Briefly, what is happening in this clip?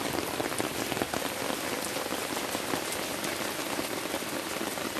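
Monsoon rain falling steadily on garden plants and the ground, a continuous hiss of drops.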